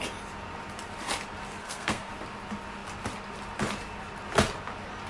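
Cardboard ice cream boxes handled on a wooden table: about seven short, scattered knocks and taps, the loudest just under four and a half seconds in, over a faint steady hum.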